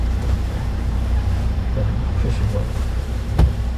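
Steady low engine and road rumble heard inside the cabin of a Kia light truck driving slowly, with a single sharp click near the end.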